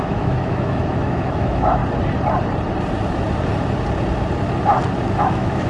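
A vehicle engine idling steadily, with short dog barks about five times over it.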